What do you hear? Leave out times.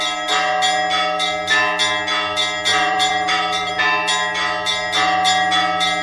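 Bells of many different pitches struck in quick succession in a dense, continuous peal, with a low steady hum beneath.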